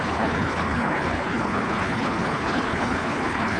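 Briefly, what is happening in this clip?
Steady outdoor background rumble and hiss, even throughout, with no distinct events.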